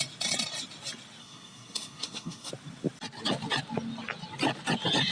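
Bottle gourd being grated on a flat metal hand grater into a steel bowl: a run of quick rasping strokes, sparse at first and denser and louder from about three seconds in.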